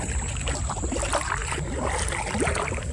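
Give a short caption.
Kayak paddle dipping and splashing in the water, with drips running off the blade and wind rumbling on the microphone.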